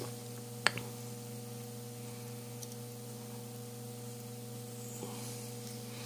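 Steady low electrical hum, with a single sharp click about half a second in and a few faint ticks.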